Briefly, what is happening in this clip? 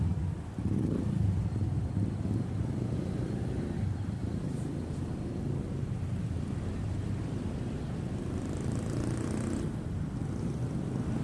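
Steady rumble of wind and road noise while riding an e-bike.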